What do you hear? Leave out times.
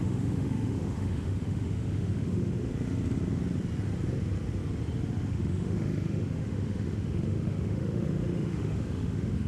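Heavy mixed traffic crossing the tracks, mostly small motorcycle and scooter engines running and pulling away, with a car and a truck among them, making a steady dense engine drone. Small high chirps come through now and then.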